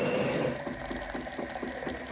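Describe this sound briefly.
Jura X9 automatic coffee machine making a cappuccino.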